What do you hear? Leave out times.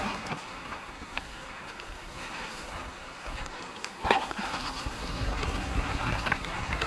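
Mountain bike ridden down a rough dirt singletrack: tyres on dirt and stones and the bike rattling over roots and bumps, a constant clatter of small knocks over a low rumble.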